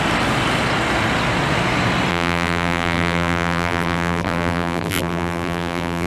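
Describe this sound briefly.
Street traffic: a steady hum of passing vehicle engines.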